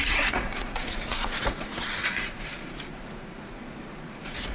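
Light handling noises as a cardboard template is laid and shifted by hand on a rubber sheet: a few soft taps and rustles, mostly in the first two seconds, and one more tap near the end.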